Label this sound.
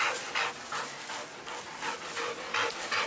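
dog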